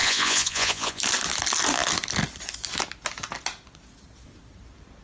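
Foil trading card pack being torn open and its wrapper crinkled, a dense crackling with many sharp snaps that stops about four seconds in.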